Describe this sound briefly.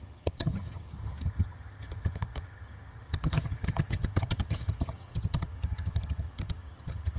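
Computer keyboard typing in quick runs of keystrokes with short pauses, after a few single clicks.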